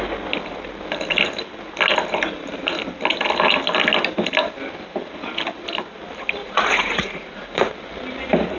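Household cleaning ammonia squirted from a plastic squeeze bottle into a plastic cup of ferric chloride solution: faint, irregular spurts of liquid splashing and dripping, with bubbling as the mixture foams.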